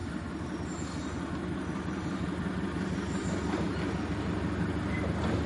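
GE C36-7i diesel-electric locomotive's V16 diesel engine running as the train approaches, a steady low drone that grows gradually louder.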